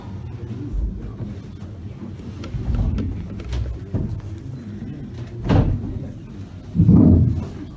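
A few dull thumps and knocks as people move about and settle at a conference desk with microphones. The loudest thump comes about seven seconds in, and a smaller one about five and a half seconds in.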